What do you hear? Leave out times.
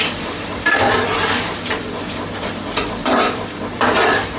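A slotted metal spatula scraping and clanking against a nonstick wok while stir-frying shrimp in sauce.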